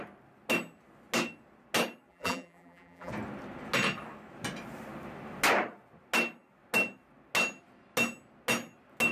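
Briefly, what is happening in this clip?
Blacksmith's hand hammer striking red-hot steel on an anvil to knock off forge scale.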